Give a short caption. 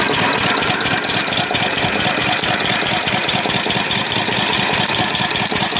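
Stationary farm diesel engine with twin flywheels running steadily, chugging at a fast, even beat as it drives a bore pump lifting water from about 40 feet.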